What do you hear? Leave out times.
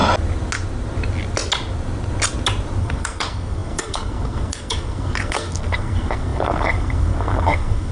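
Close-miked eating sounds.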